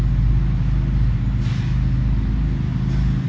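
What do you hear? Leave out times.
A steady, low engine-like drone.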